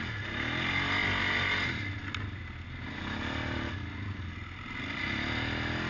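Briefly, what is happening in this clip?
A snorkeled mud ATV's engine being ridden over rough dirt, revving up and down again and again as the throttle is worked.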